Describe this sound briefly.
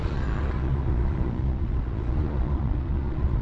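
City road traffic heard from a moving bicycle.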